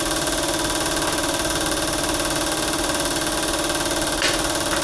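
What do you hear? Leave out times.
Film projector running: a steady mechanical hum that does not change.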